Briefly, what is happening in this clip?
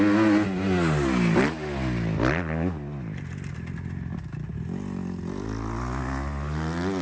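Kawasaki KX 250F four-stroke single-cylinder motocross engine being ridden hard around a dirt track.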